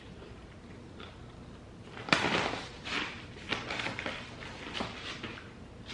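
Crisp crunching of kettle-cooked sweet potato chips being chewed, along with the crinkle of the snack bag as a hand rummages in it, starting about two and a half seconds in as a run of irregular sharp crackles.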